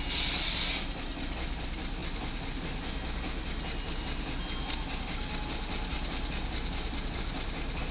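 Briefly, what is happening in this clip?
Double-headed BB304 diesel-hydraulic locomotives running at low throttle, a steady low engine rumble, as the train creeps slowly past the platform.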